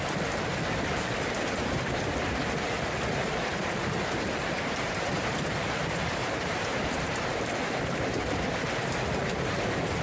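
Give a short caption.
Steady rain: an even, continuous hiss of many drops falling, with no break.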